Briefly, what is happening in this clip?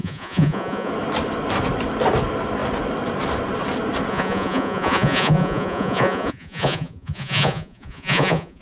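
Kitchen knife chopping a head of cabbage on a wooden cutting board.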